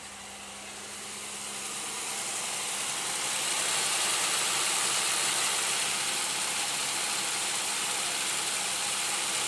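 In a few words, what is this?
car engine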